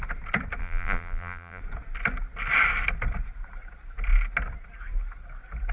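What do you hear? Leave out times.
J/24 sailboat under way and tacking: water rushing along the hull and wind, with scattered sharp knocks and clicks from deck gear.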